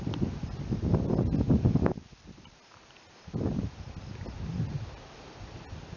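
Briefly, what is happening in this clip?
Camera handling noise: irregular rustling, rubbing and bumps on the microphone as the camera is aimed and adjusted.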